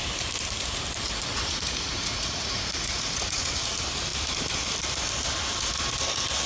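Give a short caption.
N-gauge model train, a C11 steam locomotive hauling 24 series sleeper coaches, running on the track: a faint, fast clicking and rattling of small wheels over the rails with a light hiss.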